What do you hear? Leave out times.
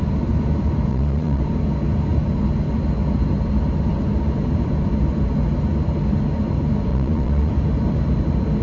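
Cabin noise inside a Boeing 737-800 on the ground before takeoff: a steady low drone from its CFM56 engines at idle and the air conditioning, with a faint steady whine above it.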